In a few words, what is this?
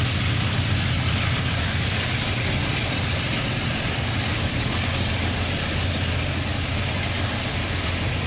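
freight train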